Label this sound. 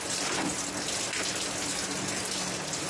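rain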